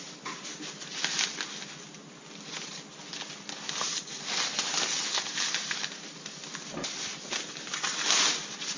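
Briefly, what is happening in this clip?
Irregular rustling and crinkling of a fabric drawstring bag being handled.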